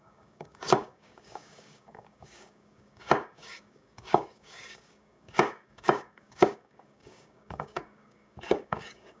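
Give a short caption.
A McCullen S7 Camp Bowie knife with an 8-inch blade cutting through red potatoes and striking a wooden cutting board: about eighteen sharp chops at an uneven pace.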